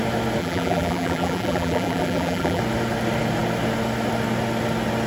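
Steady hum of a kitchen fan motor with an even hiss over it.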